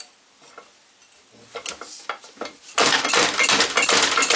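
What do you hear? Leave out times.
Wood blocks and steel plates clattering and scraping on a workshop press while a copper heatsink plate is flattened.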